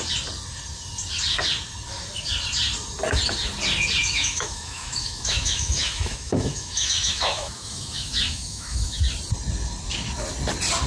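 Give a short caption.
Small songbirds chirping and singing on and off, with short whistled notes.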